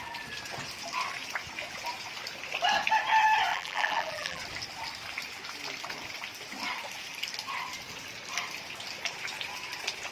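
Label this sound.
rooster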